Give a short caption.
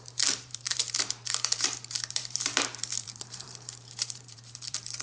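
A utility-knife blade sawing through a dried rattlesnake rattle, its hard keratin segments giving a rapid, irregular crackling and crunching as the blade is worked back and forth.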